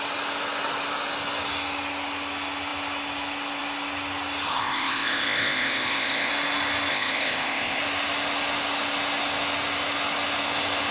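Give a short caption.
Electric heat gun blowing hot air onto a heat-shrink sleeve over a metal detector coil connector, shrinking it in place.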